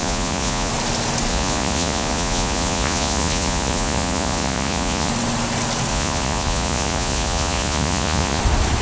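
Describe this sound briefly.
Heavy rain pouring down, a steady, even hiss of countless drops hitting the ground and surfaces, with a faint steady hum underneath.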